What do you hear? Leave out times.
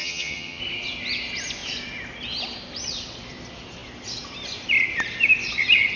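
A flock of small birds perched on power lines, twittering and chirping without a break.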